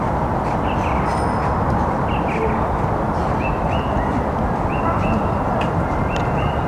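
A dense chorus of frogs croaking in the breeding season. Over it, a bird gives several short, flat whistled calls in the middle of the stretch.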